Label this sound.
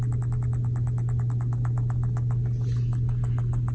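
guinea pig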